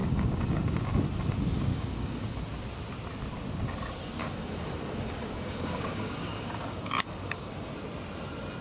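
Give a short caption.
Bicycle riding noise on a handlebar-mounted GoPro Hero 2: wind buffeting the microphone and a low road rumble.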